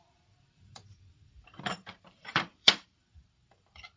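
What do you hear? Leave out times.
Irregular sharp clicks and knocks of small wooden parts of a handmade wooden ox-cart model being handled, fitted and set down on a wooden table.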